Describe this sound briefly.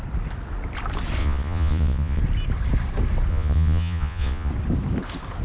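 Wind buffeting the microphone on a sit-on-top fishing kayak at sea, with scattered knocks and clatter from the boat.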